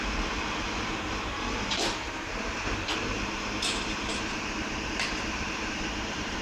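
Heil Big Bite rear-loader bin lorry running steadily while it empties a skip into its hopper, with about five sharp clangs and knocks from the skip and waste, the loudest about one and a half seconds in.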